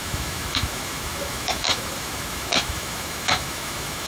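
Ice-cream-shaped fidget toy clicking as it is pressed by hand: about eight sharp clicks at an uneven pace, roughly one a second, two of them in quick pairs.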